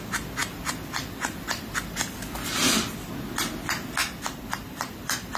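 A foam finger dauber dabbing on an ink pad and on the edges of a small paper label: faint, quick taps about four a second, with a soft rub near the middle.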